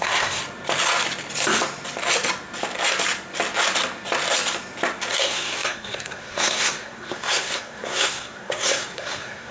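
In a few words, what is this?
scissors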